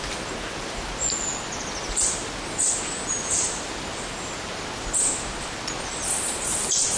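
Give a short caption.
Small songbirds calling.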